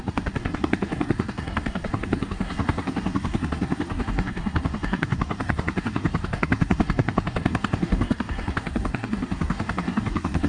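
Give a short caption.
Helicopter in flight, its rotor blades beating in a fast, steady rhythm.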